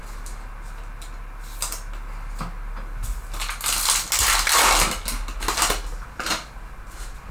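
Baseball trading cards being handled and shuffled by hand: light card rustles and clicks, with a louder rustling swish about four and a half seconds in and two smaller ones after it.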